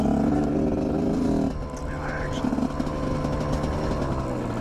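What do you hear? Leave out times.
GPX Moto TSE250R single-cylinder four-stroke dual-sport engine under way, its exhaust fitted with a FISCH spark arrestor insert. The revs rise and fall repeatedly as the bike is ridden over rough ground.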